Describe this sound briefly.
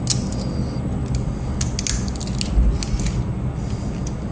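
Scattered small clicks and ticks of freshly 3D-printed plastic parts being handled and pried apart by hand.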